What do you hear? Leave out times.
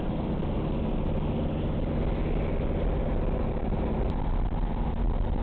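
The four Pratt & Whitney R-1830 radial engines of a B-24 Liberator bomber droning steadily in flight, heard loud from inside the rear fuselage together with the rush of air through its open windows.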